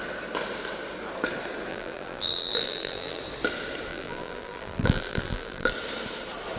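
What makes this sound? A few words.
pickleball paddle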